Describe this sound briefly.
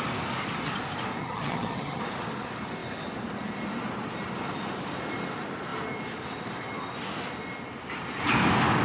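Double-stack intermodal freight train rolling past, a steady rumble of steel wheels on rail from the well cars.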